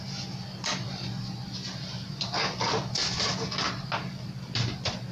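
Plastic pattern-making ruler handled on paper: a sharp tap about a second in as it is set down, then a run of small clicks and scrapes as it is shifted into place, over a low steady hum.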